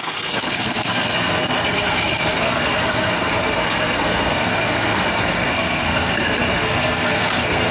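Workshop machinery running steadily with a dense mechanical hum and a few faint ticks.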